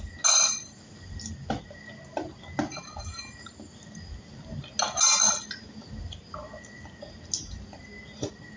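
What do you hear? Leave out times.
Close-up eating sounds of a balut meal: soft chewing and mouth clicks with small taps of handling.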